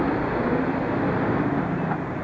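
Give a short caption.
Diesel engine of a three-axle Scania heavy rescue truck running as the truck pulls slowly past, over steady city traffic noise.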